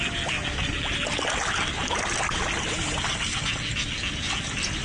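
Small splashes and water dripping as hands work a wet nylon gill net in shallow water, with a few light clicks over a steady low rumble.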